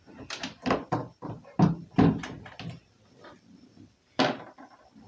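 Irregular clicks and knocks of things being handled by hand: a quick run of them in the first three seconds, then one more about four and a half seconds in.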